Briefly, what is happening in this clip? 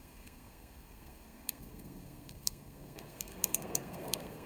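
A small pick prying a worn, leaking oil seal out of a motorcycle shock absorber body: scattered sharp clicks and scrapes of metal against the seal and shaft.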